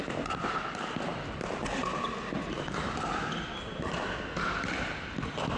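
Pickleball paddles striking plastic balls across several courts: many sharp, irregularly spaced clicks that echo around a large hall, over a murmur of distant voices.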